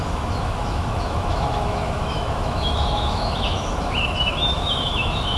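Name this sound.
birds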